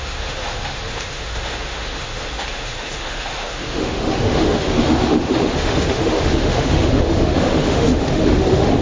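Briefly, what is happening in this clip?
Steady rain falling on leaves and puddles.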